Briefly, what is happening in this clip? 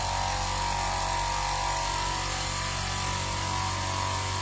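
Airbox ECO50 oil-free 50-litre, 230 V air compressor running steadily.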